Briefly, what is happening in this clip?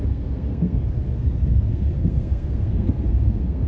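Steady low rumble of road noise inside a moving car's cabin, with the tyres running on wet pavement.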